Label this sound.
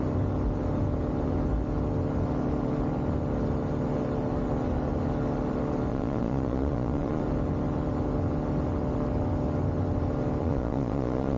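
paramotor engine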